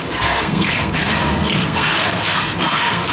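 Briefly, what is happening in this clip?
Rhythmic hand-milking of a cow: streams of milk squirting from alternating teats into a steel pail partly full of frothy milk, giving a steady series of liquid hisses and splashes.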